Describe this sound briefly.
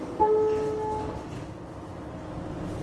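Kawasaki R62 subway car with General Electric 1257E1 traction motors under Bombardier groupswitch ECAM propulsion.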